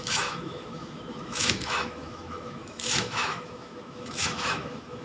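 Kitchen knife chopping fresh coriander leaves on a plastic cutting board: short crisp cuts in pairs, a pair about every second and a half.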